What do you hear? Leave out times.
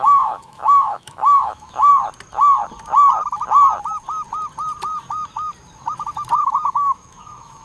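Zebra dove (perkutut) cooing.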